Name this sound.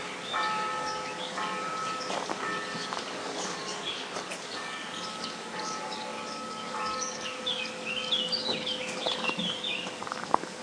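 birds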